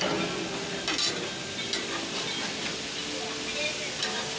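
Marinated kingfish fillets sizzling on a hot grill, with a metal spatula scraping and clinking against the grill grates several times.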